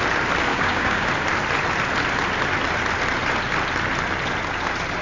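Audience applauding: a steady dense clapping that eases off slightly near the end.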